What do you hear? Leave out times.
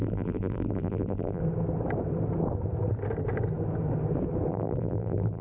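Nanrobot electric scooter riding along a street: steady wind rush over the microphone and tyre rumble on the asphalt, with a faint low hum that drifts slightly in pitch and scattered small clicks and rattles.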